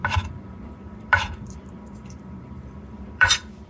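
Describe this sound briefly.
Chef's knife chopping dill on a bamboo cutting board.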